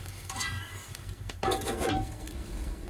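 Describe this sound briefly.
Wood fire catching in a small metal wood stove: a steady low rumble with sharp cracks and pops.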